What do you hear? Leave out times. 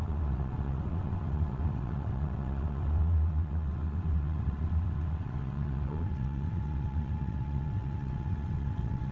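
Steady cabin roar of a Boeing 787-8 Dreamliner in its climb after takeoff: engine and airflow noise, mostly a low rumble.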